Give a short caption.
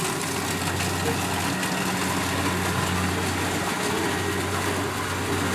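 Kubota DC-70 Plus rice combine harvester's diesel engine running steadily under working load, a continuous low hum.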